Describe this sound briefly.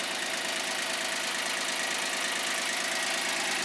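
Mitsubishi MT1601 compact tractor's 19 hp diesel engine running.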